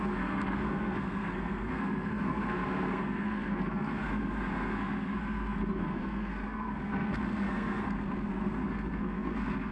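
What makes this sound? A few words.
truck engine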